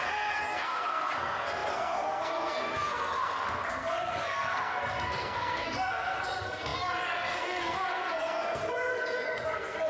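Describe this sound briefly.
Basketball game sound in a school gym: the ball bouncing on the hardwood floor, with players, coaches and spectators talking and shouting throughout, all echoing in the large hall.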